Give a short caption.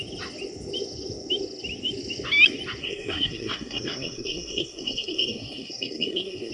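Crickets trilling steadily through the night.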